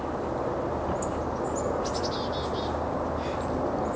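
Small birds chirping: scattered short, high chirps and a quick descending trill about two seconds in, over a steady background hiss.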